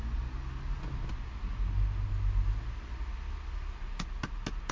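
A man clapping his hands quickly, about four claps a second, starting about four seconds in, over a steady low rumble.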